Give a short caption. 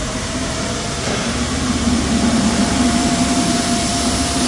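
Steady mechanical hum.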